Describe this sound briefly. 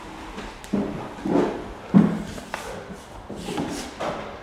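Large speed skim blade on a roller pole drawn across a wet plaster skim coat on a ceiling, flattening it.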